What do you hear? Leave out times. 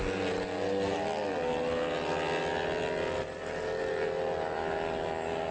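Low wind rumble on the microphone of a moving bicycle.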